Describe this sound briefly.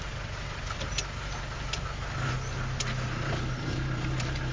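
Car engine and road noise heard from inside the cabin as the car drives slowly.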